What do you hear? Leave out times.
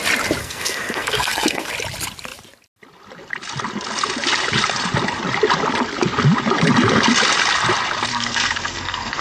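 Water splashing and sloshing in a plastic stock tank as a dog moves around in it, in uneven surges.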